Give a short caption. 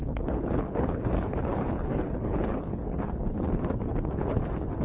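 Wind buffeting the action camera's microphone: a steady, dense rumble that covers everything else.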